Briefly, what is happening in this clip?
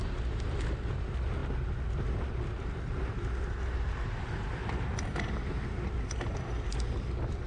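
Wind buffeting the microphone of a bicycle-mounted camera while riding, a steady low rumble.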